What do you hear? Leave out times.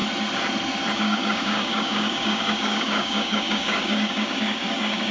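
Robo 3D R1 desktop 3D printer printing: its stepper motors whine in quick stop-start notes that jump between a few pitches as the print head moves, over a steady hiss.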